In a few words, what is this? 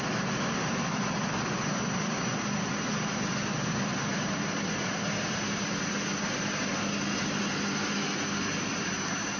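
cicadas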